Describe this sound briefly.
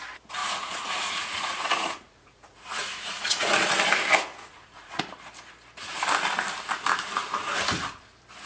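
Wet concrete being scooped with a shovel from a plastic mixing tub, dropped into a countertop form and worked with a hand trowel: irregular bursts of scraping and sloppy plops with short pauses between.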